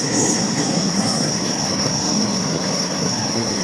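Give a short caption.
Steady high-pitched drone of an insect chorus.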